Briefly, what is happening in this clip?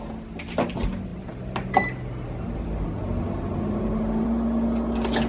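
Baking tray going into a Toshiba combination microwave oven.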